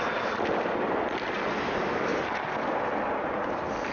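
Continuous scraping and clatter of ice hockey skates carving the ice close by, with scattered sharp clicks of stick and puck.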